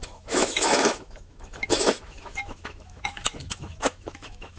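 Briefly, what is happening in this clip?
Close-miked eating of soup noodles.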